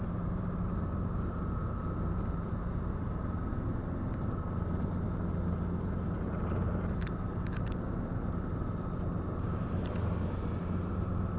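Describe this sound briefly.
Light training helicopter's engine and rotor running steadily, heard from inside the cabin, as it hovers low over the ground.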